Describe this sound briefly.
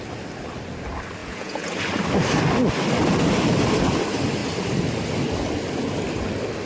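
Small waves lapping against shoreline rocks, with some wind on the microphone.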